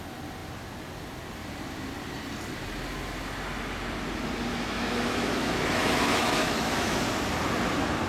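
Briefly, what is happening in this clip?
Road traffic going by on a street: several vehicles pass one after another, each swelling up and fading away.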